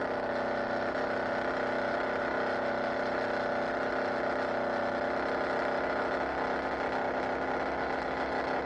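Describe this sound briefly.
Open-cockpit race boat's inboard engine running steadily under way, heard from on board, holding one even pitch throughout.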